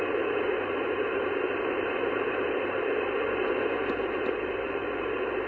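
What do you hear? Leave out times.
Steady hiss of band noise from an sBitx shortwave transceiver receiving in upper sideband on 27.555 MHz with no voice on the channel, the hiss cut off above about 3 kHz by the receiver's filter. A faint low hum runs underneath.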